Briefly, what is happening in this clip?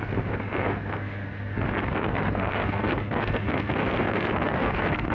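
Motorcycle engine running at a steady pitch while riding, heard under heavy wind buffeting on the microphone.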